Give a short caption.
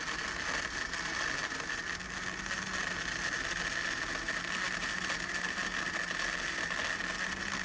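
Electric countertop blender running at full speed and crushing ice in its jug.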